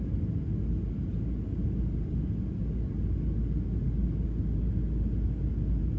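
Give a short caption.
Steady low cabin roar of a Boeing 737-700 in flight, heard from a window seat over the wing.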